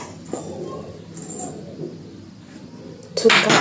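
A few faint, light clinks and knocks of a metal spoon and plastic containers as ingredients are spooned into a plastic mixing bowl. A woman's voice speaks briefly near the end.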